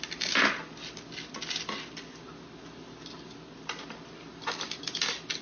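Metal costume earrings clicking and clinking as they are handled and set down on a tabletop, a few separate clinks, the sharpest about half a second in.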